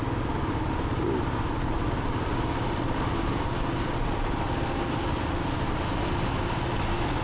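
Motorcycle running steadily at cruising speed, its engine rumble mixed with wind and road noise, heard from the rider's own bike.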